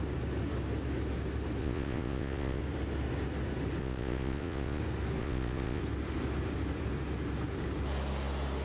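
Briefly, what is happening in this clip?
Steady loud drone of a Lockheed C-130 Hercules's four turboprop engines and propellers, heard from inside the aircraft in flight.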